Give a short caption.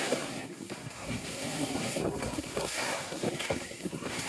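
Wind buffeting the microphone, mixed with the hiss and scrape of sliding down wind-packed snow.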